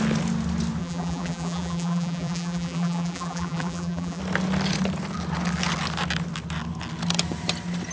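A low, steady ambient drone with small scattered clicks and rustles as headphones are put on and a cassette Walkman is handled, with a few sharper clicks a little after seven seconds in.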